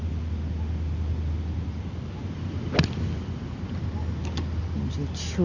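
Golf club striking the ball on a tee shot: one sharp click about two and a half seconds in, over a steady low hum of outdoor background.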